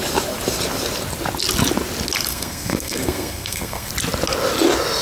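Close-up chewing and crunching of food, faint, with a few short sharp clicks scattered through it.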